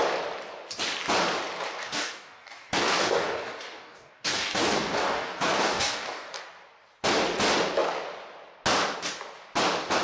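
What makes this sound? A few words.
rifle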